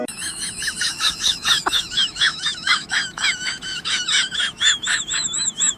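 An animal calling rapidly and repeatedly in high, wavering chirps, about three to four a second, with one downward squeak about two seconds in.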